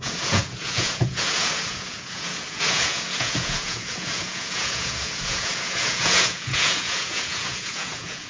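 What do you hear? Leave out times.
Light scattered clicks, taps and rustles of hands working at a sewing machine's needle and thread while it is being threaded; the machine is not running.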